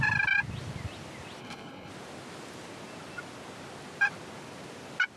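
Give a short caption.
Wild turkey tom gobbling.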